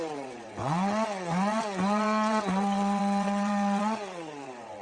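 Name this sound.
chainsaw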